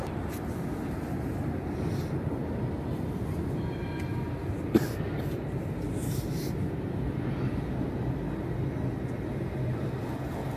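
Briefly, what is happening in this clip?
A tram runs past close by on street rails, a dense rumble of wheels on track and running gear.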